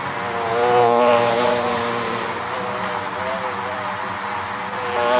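Honeybees buzzing at a hive entrance: a continuous buzz of many bees, wavering in pitch. It swells loud about a second in and again near the end.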